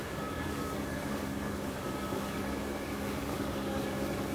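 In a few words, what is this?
motorboat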